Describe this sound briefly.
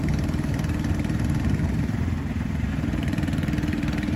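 Small boat engine running steadily as the boat travels.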